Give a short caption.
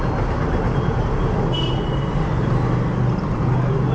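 Royal Enfield Bullet 350's single-cylinder engine running steadily under way, with road noise from the traffic around it.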